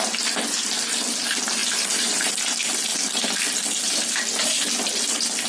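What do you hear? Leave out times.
A whole quail frying in hot oil in a wok: steady, dense sizzling with many small pops and crackles.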